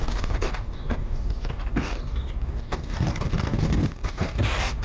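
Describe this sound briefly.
Hand work with a shovel and a tipping yard cart in loose garden soil: scraping, soil pouring and sliding, footsteps and scattered knocks.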